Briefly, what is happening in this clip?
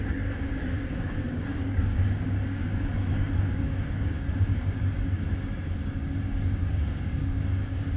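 Driverless metro train heard from inside the carriage while it moves.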